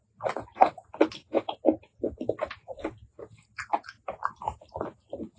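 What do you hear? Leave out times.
Close-miked chewing of raw blood cockle meat: a quick, irregular run of mouth smacks and small clicks.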